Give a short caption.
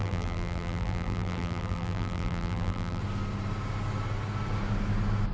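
Hino 500 diesel truck engine running steadily on the road, with tyre and road noise.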